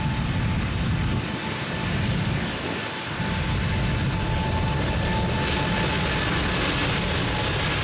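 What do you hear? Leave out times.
Airbus A380-800's four Engine Alliance GP7200 turbofans spooling up to takeoff power for the takeoff roll.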